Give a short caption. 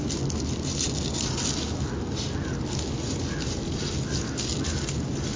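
Black-billed magpie chattering.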